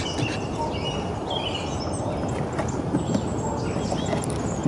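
Birds chirping and calling over a quiet woodland background, with short high notes scattered throughout. Two light knocks come near the end.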